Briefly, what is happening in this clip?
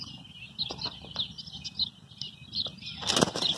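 Small birds chirping and twittering continuously over a low wind rumble.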